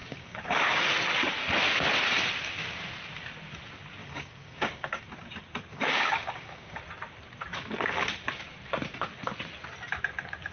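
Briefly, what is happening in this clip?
Egrek (sickle blade on a long pole) hacking at an oil palm crown.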